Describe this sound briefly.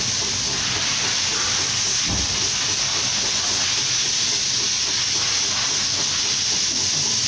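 A steady hiss, with four short knocks of hand tools on the wheel and tyre changer.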